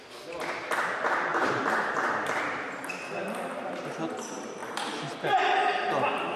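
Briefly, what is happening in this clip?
Table tennis balls clicking off bats and tables in a sports hall, scattered sharp clicks from several tables, over a steady background of voices and hall noise.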